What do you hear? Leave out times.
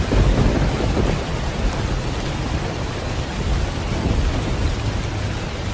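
Heavy rain falling steadily.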